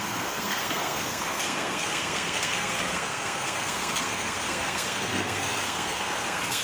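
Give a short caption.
Robotic case packer for bagged snacks running: a steady mechanical din of conveyors and machinery with a faint steady whine, broken by a few short high swishes.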